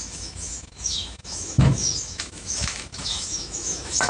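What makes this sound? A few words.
birds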